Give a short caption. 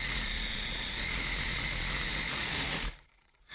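HPI E-Firestorm Flux RC truck driving hard: its brushless electric motor and gears whine as the speed rises and falls, over tyre and dirt noise, with rattling from a broken front wheel hub. It starts off quietly.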